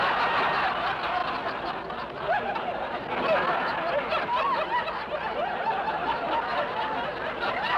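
Large studio audience laughing, long and loud, on a 1953 radio broadcast recording.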